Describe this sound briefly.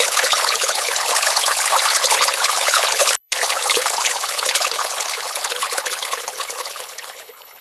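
Water trickling, a dense patter of small drips and splashes.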